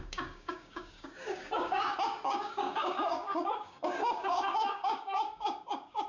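A man laughing in fits: short bursts, scattered at first, then a run of quick repeated bursts of about five a second from about a second in.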